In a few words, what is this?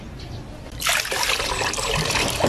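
pouring liquid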